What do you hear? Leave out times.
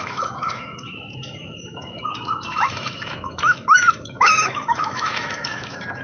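Puppies lapping milk from a bowl, a run of small wet clicks.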